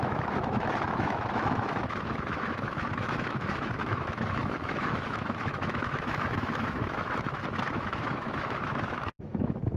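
Wind buffeting the microphone over the steady rush of a ferry under way on the river. About nine seconds in, the sound cuts out for an instant and comes back as a quieter, duller rush.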